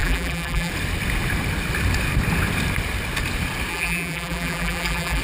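Steady rush of shallow river water running over riffles around an inflatable kayak, with a few light ticks.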